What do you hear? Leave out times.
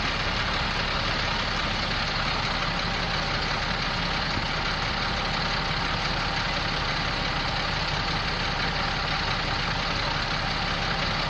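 International DT466 7.6-litre inline-six diesel of a 2003 International 7400 dump truck idling steadily.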